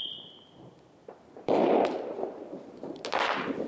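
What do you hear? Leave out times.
Small 10 mm whistle-motor rockets launching and bursting.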